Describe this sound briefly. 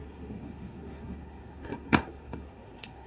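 Small parts and tools handled on a wooden table: a few sharp clicks and taps.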